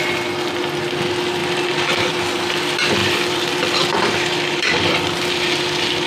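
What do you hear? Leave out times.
Metal spatula stirring and scraping potato and pointed gourd slices in a metal kadhai.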